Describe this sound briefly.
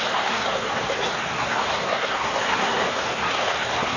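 Shallow river flowing steadily over its bed: an even, continuous rush of moving water. A thin steady high tone sits above it, and a few faint clicks come through.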